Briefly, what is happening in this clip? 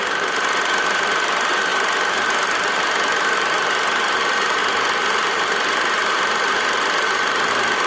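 Steady machine running noise, unchanging throughout, with a constant high-pitched whine over an even hiss.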